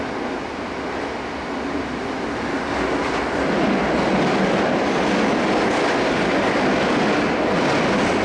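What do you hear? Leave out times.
Odakyu 4000 series electric train heard from inside the car, running through a subway tunnel: a loud, steady rumble of wheels and tunnel noise with some clickety-clack.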